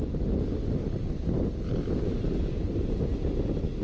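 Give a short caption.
Airflow buffeting a wing-mounted camera's microphone on a hang glider in flight: a loud, steady, low rumble of wind noise.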